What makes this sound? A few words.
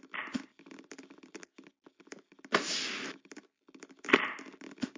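volleyball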